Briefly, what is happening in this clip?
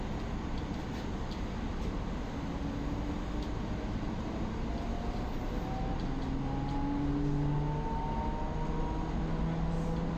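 Cabin noise aboard a moving Solaris Urbino 9 LE battery-electric midibus: steady road and tyre rumble, with the electric drive's whine gliding up in pitch as the bus picks up speed, several times.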